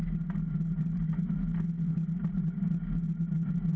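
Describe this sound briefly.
Runners of a Super DN iceboat rumbling over clear lake ice under sail, carried through the wooden hull as a loud, steady low drone, with a few faint clicks.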